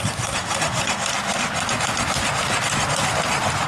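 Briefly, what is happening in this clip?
Small saw edge of an Antarctica folding survival shovel sawing into wood.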